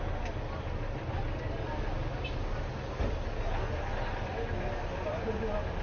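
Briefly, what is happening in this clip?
Steady low rumble of vehicles and traffic.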